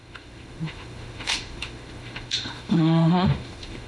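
A person eating snow crab legs close to the microphone: two sharp clicks about a second apart, then a short hummed "mmm" of approval.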